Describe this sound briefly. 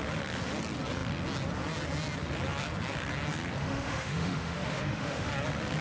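A pack of motocross bikes revving hard as they climb a sand dune, many engine notes rising and falling over one another in a continuous din.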